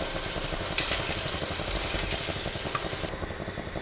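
Hot oil in a kadai sizzling and crackling steadily as fried boondi (gram-flour batter drops) are lifted out with a slotted spoon, with a few sharper clicks.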